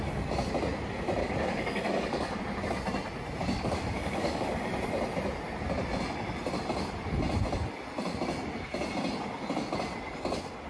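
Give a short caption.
JR Freight container train hauled by an EF210 electric locomotive passing at speed.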